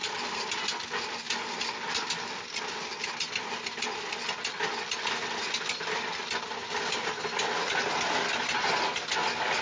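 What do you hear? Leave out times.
Engine of a tube-well boring rig running steadily, with frequent sharp clicks over its drone.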